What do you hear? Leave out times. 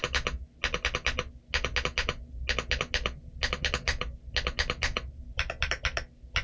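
Typing on a Womier SK75 mechanical keyboard fitted with Womier POM linear switches and DS PBT Cherry-profile keycaps. Rapid keystrokes come in runs broken by brief pauses.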